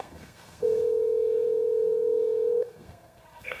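Telephone ringback tone through a smartphone's speakerphone: one steady ring about two seconds long, the sign that the outgoing call is ringing at the other end.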